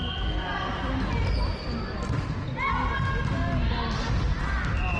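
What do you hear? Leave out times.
Indoor volleyball play echoing in a large sports hall: sneakers squeaking in short high chirps on the hardwood court, with the thuds of a ball being struck and bouncing on the floor.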